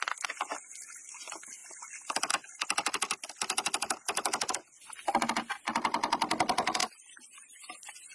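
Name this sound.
hammering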